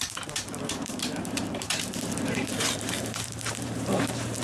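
Burning charcoal and freshly tapped slag at the base of a bloomery iron-smelting furnace crackling and popping in rapid, irregular sharp clicks, over a low steady hum.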